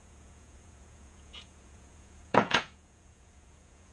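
A faint click, then two quick, sharp metallic clacks close together, from metal grinder parts or hand tools being handled and set down on the workbench.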